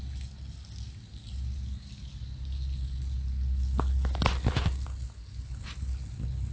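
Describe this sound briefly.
Masses of emerging periodical cicada nymphs crawling over dry leaf litter, a soft crackling patter that sounds like rain, over a low steady rumble.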